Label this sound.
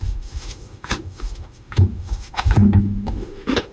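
cellophane wrapper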